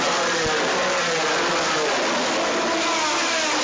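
Several 125cc two-stroke Grand Prix racing motorcycles at high revs as they pass. Their overlapping engine notes slide up and down in pitch.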